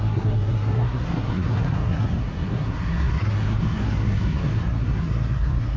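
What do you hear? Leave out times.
A motor scooter being ridden along a road: its small engine running under a steady, loud rush of wind on the microphone.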